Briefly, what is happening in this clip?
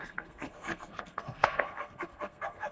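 Chalk writing on a blackboard: a quick, irregular run of short, faint scratches and taps as a word is written.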